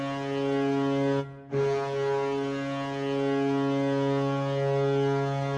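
Toronto Maple Leafs hockey goal horn sounding, a low air horn with several steady tones at once. It gives two blasts: a short one that stops about one and a half seconds in, then a long held one.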